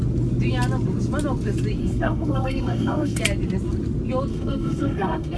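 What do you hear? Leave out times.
Airliner cabin noise during the landing rollout.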